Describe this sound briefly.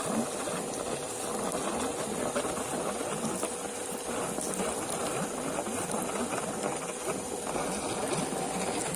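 Old air compressor running steadily while the well's discharge pipe sputters out air and water: the well being blown clean with compressed air.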